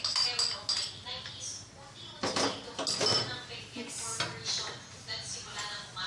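A wooden spoon and bowl knocking and clinking against a steel pot as chocolate chips are scraped in, with two louder knocks about two and a half and three seconds in.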